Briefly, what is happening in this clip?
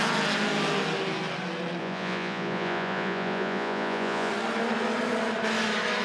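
A field of short-track race cars running at speed around an asphalt oval, several engines sounding at once in overlapping notes.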